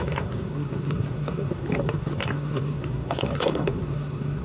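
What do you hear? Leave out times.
Spoon scooping milk foam in a glass latte cup: faint scrapes and light clicks against the glass in four short clusters, over a steady low hum.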